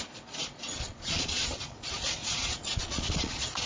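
Rough, rasping noise of wind on the microphone, with a few dull thumps of children landing on a trampoline mat.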